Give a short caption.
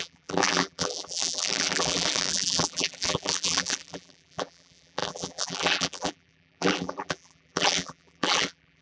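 Cellophane shrink wrap being torn off a trading-card box and crumpled, heard as irregular bursts of crinkling and tearing with short pauses. Foil card packs rustle as they are taken out of the box.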